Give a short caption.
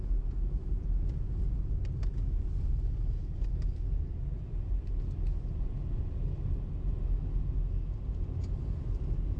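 Steady low rumble of a car driving on a snow-packed road, its engine and tyre noise heard from inside the cabin, with a few faint ticks.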